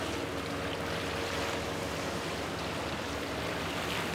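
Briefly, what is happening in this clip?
Powerboat outboard engines running at speed through choppy water, with splashing spray and wind on the microphone.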